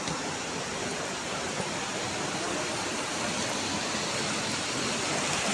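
Rushing mountain stream pouring over rocks, a steady hiss of water that grows louder near the end.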